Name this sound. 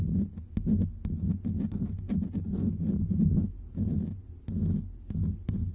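makeup brush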